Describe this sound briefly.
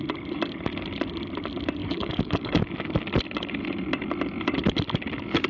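Mountain bike riding fast over a dirt singletrack, heard from an action camera on the bike or rider: a steady rush of wind and tyre noise, with constant rattling clicks and knocks as the bike goes over bumps and roots.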